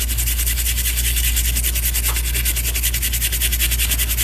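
Small stiff-bristled brush scrubbing a PS4 power supply circuit board clean, in rapid back-and-forth strokes of about ten a second. A steady low hum runs underneath.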